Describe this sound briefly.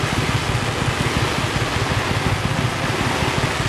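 Fireworks barrage so dense that the launches and bursts run together into one loud, continuous roar and hiss.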